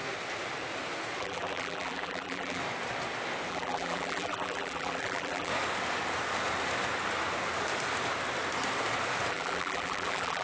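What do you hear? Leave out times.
HO-gauge model freight train of container wagons rolling along the track: a steady rushing hiss of metal wheels on the rails, with a few faint ticks.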